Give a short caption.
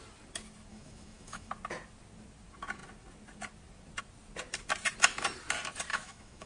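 Irregular small clicks and taps of a die-cast metal and plastic toy fire truck being handled and turned over in the hands.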